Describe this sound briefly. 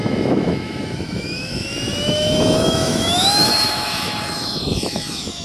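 Electric ducted fan of a Durafly D.H. 100 Vampire model jet whining and rising in pitch as it spools up for takeoff, holding at full power.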